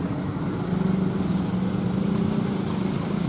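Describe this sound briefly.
Honda motor scooter's engine running under road and wind noise as it is ridden, giving way to steady street traffic of motorcycles and other vehicles idling and passing.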